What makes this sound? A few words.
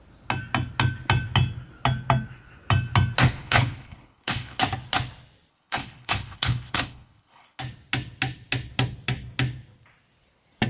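knocking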